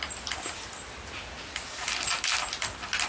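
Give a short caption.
A mixed-breed dog eating dry kibble from a bowl: four bouts of crisp crunching and chewing with short pauses between, mixed with the light clinking of the metal tag on its collar.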